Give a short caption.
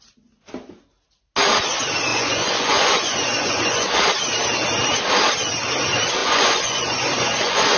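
DeWalt jobsite table saw cutting through a taped-together stack of cedar blanks, pass after pass.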